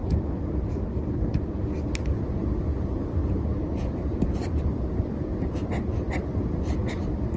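Stylus nib scratching and tapping on the textured screen of a reMarkable 2 tablet during handwriting, with irregular short ticks as the pen touches down and lifts, over a steady low rumble.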